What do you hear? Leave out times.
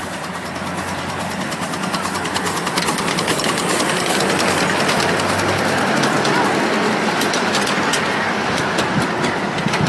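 Miniature steam locomotive and its passenger cars running on small-gauge track.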